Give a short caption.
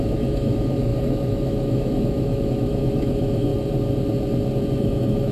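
Helicopter engine and rotor running steadily on the ground, heard close up: a constant whine over a dense low rumble.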